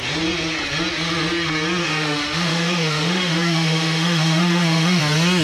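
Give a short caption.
KTM 300 EXC two-stroke enduro bike engine pulling at low speed on the trail.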